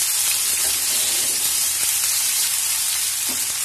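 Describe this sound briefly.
Onion, ginger and garlic paste sizzling in hot oil in a pan: a loud sizzle starts suddenly as the wet paste goes in and slowly eases off as it fries. A spatula scrapes and knocks against the pan now and then as the paste is stirred.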